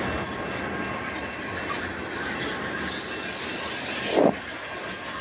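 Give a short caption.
Freight cars of a manifest train rolling past: a steady rumble and clickety-clack of wheels on rail.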